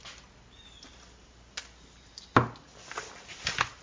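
A few light clicks and knocks of handling on a wooden workbench as a smartphone is set down, the sharpest knock about two and a half seconds in, then a quick cluster of smaller taps.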